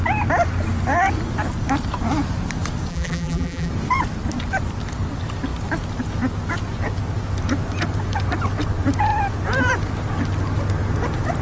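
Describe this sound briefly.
Puppies eating dry kibble from a large metal pan, with scattered small high whimpers and squeaks and many short clicks and crunches of kibble throughout.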